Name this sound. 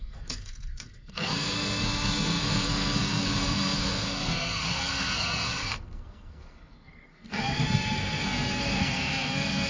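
cordless drill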